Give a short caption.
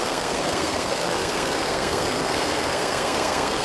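Steady, loud rushing noise from a flying craft carrying a phone: airflow and motor heard on the phone's own microphone, with a faint high whine held steady.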